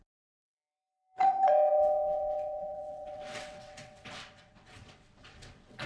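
Two-tone electric doorbell chime, a higher note and then a lower one, ringing out and fading over a few seconds. Then footsteps on a wooden floor.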